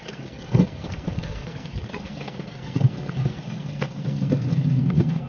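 Scattered clicks and light knocks of tools and laptop parts being handled, over a low steady hum that grows louder in the second half.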